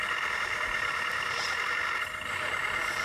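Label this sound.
RC vehicle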